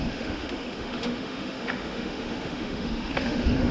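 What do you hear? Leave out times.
Mountain bike rolling down a dirt trail: knobby tyres crunching over ground and stones, with clicks and knocks from the bike and wind rush on the helmet camera.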